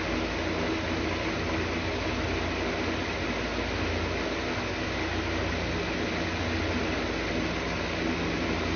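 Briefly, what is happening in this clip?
A steady mechanical hum with a hiss over it, carrying a few faint held tones.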